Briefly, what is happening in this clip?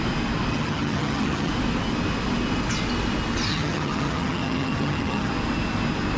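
Steady drone of the machinery of an automatic wood-door spray-coating line, with conveyor belts and extraction fans running.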